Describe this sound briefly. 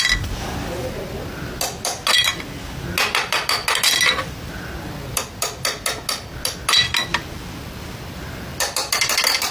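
Small plastic mallets tapping and knocking hard plastic cubes out of a toy tray.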